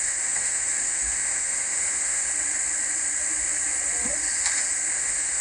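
Steady hiss from an old home camcorder tape recording, with a few faint ticks.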